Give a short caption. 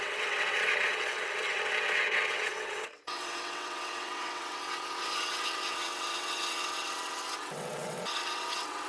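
Drill press running as a small bit bores holes through thin wood.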